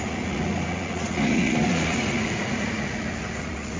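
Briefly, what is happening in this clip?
A motor vehicle passing.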